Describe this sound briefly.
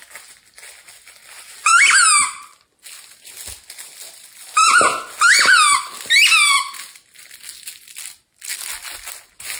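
Dog biting a squeaky toy, the squeaker letting out loud high squeaks.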